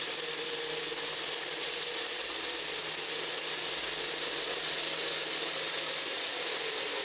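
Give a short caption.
Small electric motors and metal gearing of a Meccano model potato harvester and tractor running: a steady high whine with mechanical rattling, and a lower motor hum that switches on and off several times.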